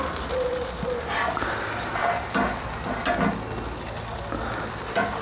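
Oiled, crumb-coated chicken wings sizzling on hot grill grates, with metal tongs clicking and scraping several times as the wings are turned over.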